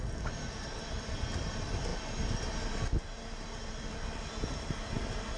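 Wind rushing over the microphone of a camera mounted on a loping horse, with a freight train running on nearby tracks.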